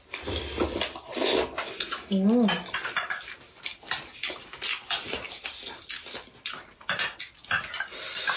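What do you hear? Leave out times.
Mukbang eating sounds: metal spoons clinking and scraping on glass plates and soup cups, with slurping and chewing of momos and soup.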